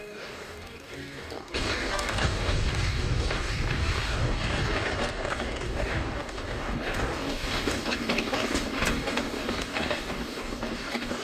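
Mountain bike rolling fast over a dirt trail, with tyre noise, rattling clicks from the bike and wind rumble on the handlebar camera's microphone. It gets suddenly much louder about one and a half seconds in and stays loud.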